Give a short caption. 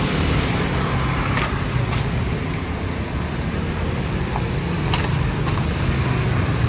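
Road traffic at a busy city junction: cars and motor scooters driving past close by, engines running and tyres on the road. The noise is steady.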